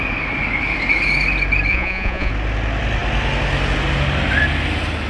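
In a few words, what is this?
bus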